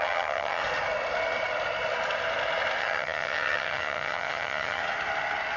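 Battery-powered electric motor and gearbox of a 1998 G.I. Joe MOBAT toy tank running steadily as the plastic tank drives on its tracks and turns.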